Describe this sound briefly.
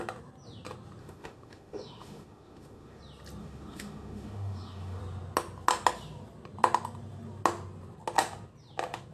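Close-up crunching of slate being bitten and chewed.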